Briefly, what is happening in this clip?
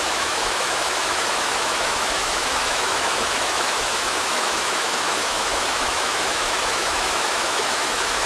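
Mountain stream splashing down a small cascade over boulders: a steady, unbroken rush of water.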